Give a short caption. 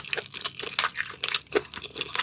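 Close-miked chewing of spicy sauced scallops.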